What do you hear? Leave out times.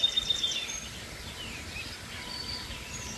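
Outdoor ambience: scattered short songbird chirps and calls.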